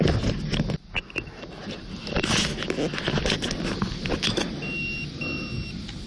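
Close handling noise: rustling and clicking as thin paraglider lines and gear are fingered and picked at right by the microphone. A few short high beeps sound, two of them close together about four and a half seconds in.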